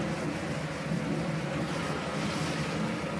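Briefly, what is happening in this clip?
Electric potato-processing machinery running steadily: a constant motor hum under a rushing, churning noise.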